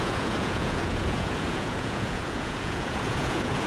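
Open-sea surf washing against a rocky shore: a steady rush of breaking water with no distinct events.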